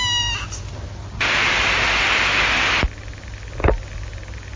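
A kitten meows once, a falling call that ends about half a second in. Then a steady hiss lasts about a second and a half and cuts off with a sharp click, and a second sharp knock follows just under a second later.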